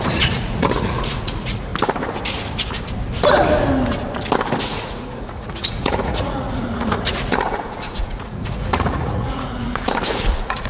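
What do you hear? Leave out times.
A tennis rally on a hard court.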